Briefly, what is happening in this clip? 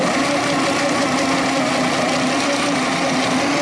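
Starter motor cranking the Chrysler industrial 218 flathead six over at a steady even pace without it firing.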